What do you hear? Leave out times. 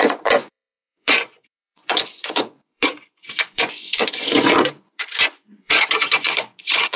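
Magnetic balls clicking and snapping together in quick clusters of sharp clicks.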